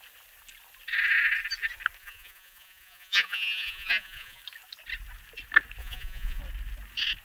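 Dolphins calling underwater: sharp clicks and short buzzing squawks, with a low rumble starting about four and a half seconds in.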